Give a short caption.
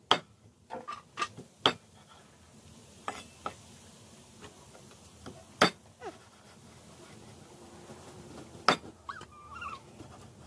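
A cleaver chopping dried fish on a round wooden chopping block: about a dozen sharp chops at uneven intervals.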